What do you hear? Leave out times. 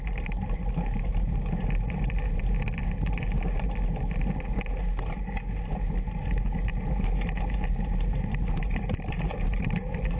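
Continuous loud rumbling and rattling of a mountain bike rolling down a rocky dirt track: tyres over loose stones and the bike jolting, with a deep low rumble underneath.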